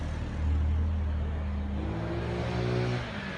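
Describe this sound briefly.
Jet airliner taking off.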